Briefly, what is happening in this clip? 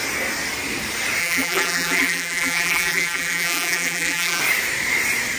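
High-pressure water spraying from a car-wash wand onto a car, a steady hiss that swells and dips slightly as the spray moves.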